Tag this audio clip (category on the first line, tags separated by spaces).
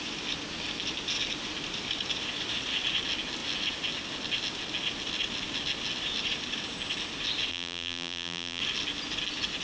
Soundscapes > Nature
alice-holt-forest Dendrophone natural-soundscape nature phenological-recording raspberry-pi sound-installation weather-data